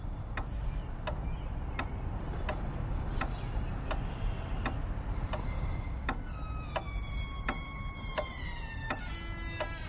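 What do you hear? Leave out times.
Background film score.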